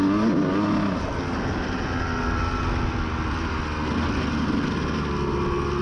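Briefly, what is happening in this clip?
Honda CR250 two-stroke dirt bike engine under hard riding, its pitch rising and falling again and again as the throttle is opened and closed and the gears are run through.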